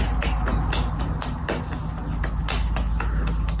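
Hands patting a liquid toner into facial skin: light, irregular slaps of palms and fingertips against the face, a few a second.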